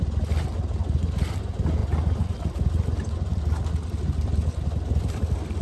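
Steady low rumble out on open water, with a few faint clicks and rattles as a wire crab trap is pulled from the lake and handled.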